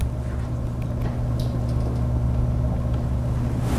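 Steady low electrical hum over a faint hiss, with a few faint clicks: the room tone of a lecture hall's sound system.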